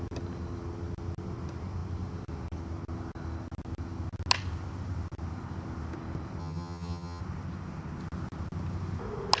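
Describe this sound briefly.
Softball fielding practice.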